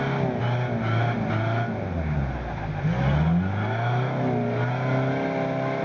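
1993 Toyota Hilux engine revving under load as the ute is driven through a deep mud bog. The revs sag sharply about two seconds in, then climb again.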